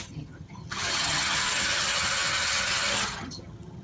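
A sharp click, then about two and a half seconds of steady hissing noise that starts and stops sharply.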